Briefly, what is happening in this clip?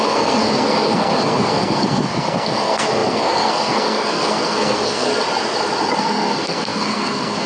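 Steady high-pitched chorus of insects buzzing in tropical forest, over a faint haze of outdoor ambience.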